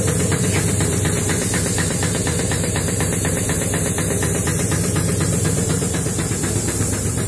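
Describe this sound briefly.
Lube truck's grease pump running after being switched on, with a steady hiss over a low hum and a fast, even rattle.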